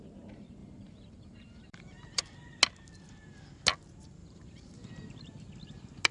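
Knife chopping garlic on a wooden cutting board: four sharp knocks of the blade hitting the board, irregularly spaced, starting about two seconds in.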